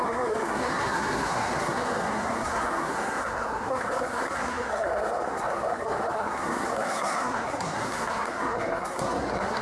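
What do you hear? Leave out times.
Ice hockey play on an indoor rink: a steady rush of skates on the ice, with sticks and puck knocking and thudding now and then.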